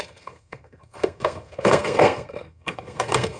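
Cardboard camera box and its paper insert being handled and the box's flap opened: irregular scrapes, taps and rustles, loudest about one and a half seconds in.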